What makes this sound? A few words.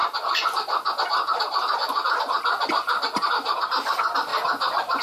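partridge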